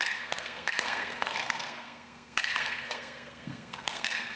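A rapid, irregular series of sharp cracks of baseballs hitting leather gloves and bats, several a second at times, each echoing off the hard walls of a large hall; a few cracks ring briefly.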